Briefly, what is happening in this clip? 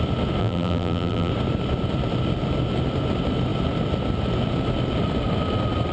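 A vehicle running at road speed: a steady engine drone under road and wind noise.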